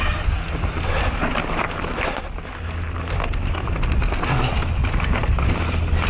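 Mountain bike ridden over rough ground during an enduro descent: irregular knocks and rattles from the tyres, chain and frame over a steady low rumble.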